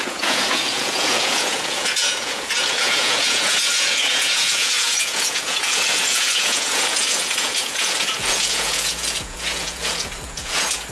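Charcoal poured into a metal chimney starter, the pieces clinking and rattling against the metal and each other, heaviest in the middle of the pour. A steady low hum starts near the end.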